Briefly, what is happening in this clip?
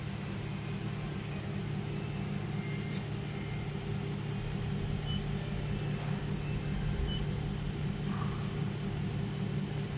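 Steady low hum of a running 1500 W handheld laser welding machine with its built-in water chiller and cooling fans. Short high beeps sound now and then as the wire feeder's touchscreen keys are tapped, along with a few faint clicks.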